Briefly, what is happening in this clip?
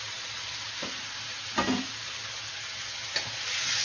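Beef chunks, onion and tomato sizzling in a wok with a steady hiss.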